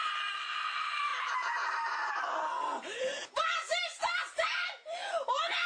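A boy screaming: one long scream held for about three seconds and sliding down in pitch, then a run of short, rapid shrieks that swoop up and down.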